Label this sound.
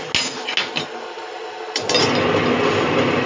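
metal bender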